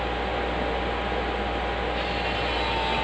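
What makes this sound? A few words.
power tool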